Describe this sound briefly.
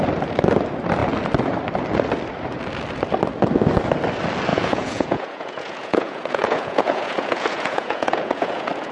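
Many New Year's Eve fireworks going off at once: a dense, unbroken stream of overlapping firecracker bangs and rocket bursts.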